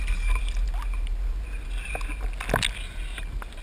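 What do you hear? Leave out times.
Water sloshing and gurgling around an action camera held at the surface of a river, with a few sharp knocks.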